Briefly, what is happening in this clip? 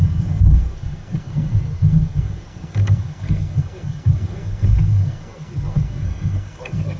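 Water slapping on a small boat at sea, with a low, uneven rumble and muffled voices.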